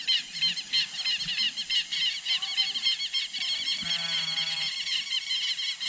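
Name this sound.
animal calls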